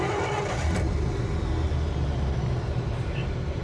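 1953 Pontiac Chieftain's engine running steadily at low revs, heard from inside the cabin, picking up a little about a second in as the car is put under load.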